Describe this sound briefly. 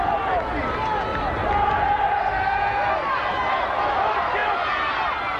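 Football crowd in the stands: many voices talking and calling out.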